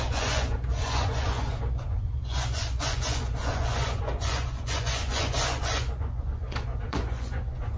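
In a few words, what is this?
paintbrush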